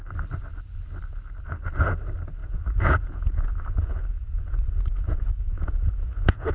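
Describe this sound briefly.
Heavy wind rumble on the camera microphone as a snowboard rides and scrapes through powder snow.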